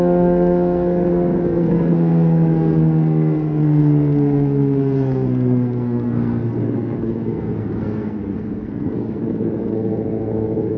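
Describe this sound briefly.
Honda CBR600RR inline-four with a Leo Vince aftermarket exhaust, heard on board while riding.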